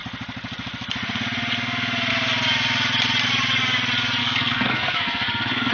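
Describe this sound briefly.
Yamaha Grizzly ATV engine working through deep mud. It runs steadily at low revs.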